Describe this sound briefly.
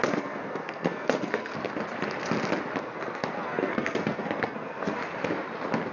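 Many firecrackers and fireworks going off at once across a town: a continuous crackle of overlapping bangs and sharp pops, with no break.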